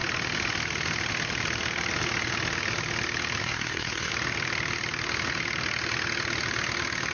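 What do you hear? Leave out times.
Antique farm tractor engine running steadily at low speed, with no revving or change in level.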